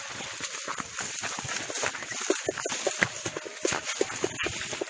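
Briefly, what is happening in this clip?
Footsteps and rustling as people push through dense undergrowth: irregular crackles and snaps of leaves and twigs.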